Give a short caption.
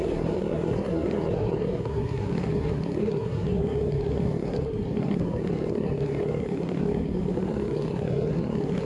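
Small motorcycle engine running steadily while riding, with its note dropping briefly several times as the throttle eases.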